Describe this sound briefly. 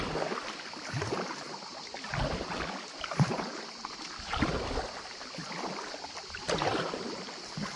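Kayak paddle strokes.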